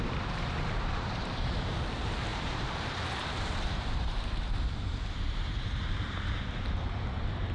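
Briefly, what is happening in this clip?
Toyota 4Runner's V6 engine running as the SUV drives and turns on a snow-covered road, a steady low rumble with wind buffeting the microphone.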